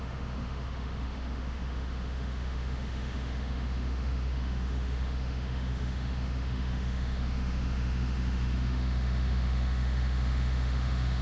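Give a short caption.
Shuttle minibus engine idling at a bus stop.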